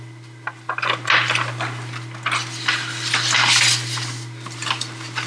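Sheets of paper rustling and being shuffled in the hands, with small scattered knocks, over a steady low hum.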